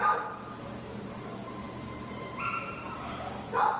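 Dog barking in short yips: two at the start and another pair about three and a half seconds in. Between them a thin steady whine steps up in pitch about two and a half seconds in.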